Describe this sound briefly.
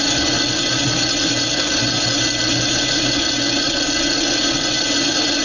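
Gural cheese slicer's spinning blade being ground by its sharpening stones.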